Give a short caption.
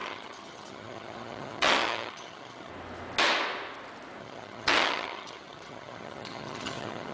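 Hammer striking a foil-covered sculpture.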